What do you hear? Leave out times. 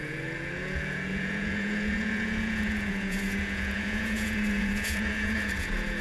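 Yamaha snowmobile engine running up close under the rider, its pitch rising and falling several times as the throttle is opened and eased, with a steady higher whine over it throughout.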